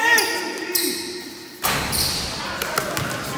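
Basketball bouncing on a hard indoor gym court during a game, with a few short sharp bounces in the second half. Players' voices and shouts carry through the large gym hall.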